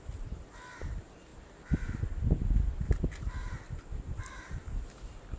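Four short animal calls, a second or so apart, over loud low rumbling and thumps close to the microphone.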